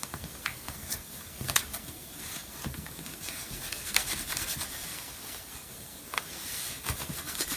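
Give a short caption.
Handling sounds at an ironing board: fabric being folded over a plastic ironing ruler and an iron pressed and slid along the fold. Scattered light clicks and taps, with a few soft thumps.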